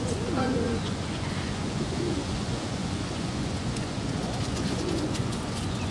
Soundscapes > Nature
BIRDMisc Pigeons-Goose-Gulls-Parakeets-Park Ambience GILLE DüSSELDORF Zoom H3VR 2025-11-27 Binaural
Ambisonics Field Recording converted to Binaural. Information about Microphone and Recording Location in the title.
ambisonics, spatial, binaural, birds, 3D